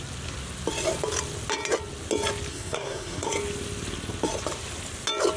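Metal slotted spoon stirring cubed potatoes frying in oil in a metal kadhai: a steady sizzle with about a dozen irregular scrapes and knocks of the spoon against the pan, each leaving the pan ringing briefly. The loudest knocks come near the end.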